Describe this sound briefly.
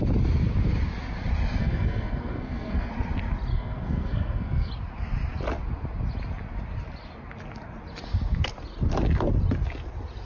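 Car doors of a 2016 Kia Optima being opened and shut: a few separate thumps and clicks spread out over the stretch, over low handling and wind rumble on a handheld microphone.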